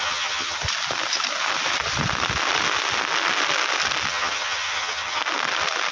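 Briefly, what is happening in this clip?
Steady rushing of a flooded river overflowing its bank, mixed with rain, with scattered low irregular thumps.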